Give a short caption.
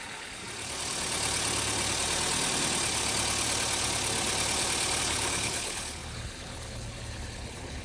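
1972 MG Midget's 1275 cc A-series four-cylinder engine idling steadily, its level shifting at a few cuts.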